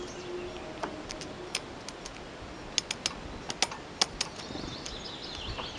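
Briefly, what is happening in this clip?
Great spotted woodpecker pecking at peanuts in a wire-mesh feeder: irregular sharp metallic taps and clinks, often in quick runs, with faint birdsong in the background.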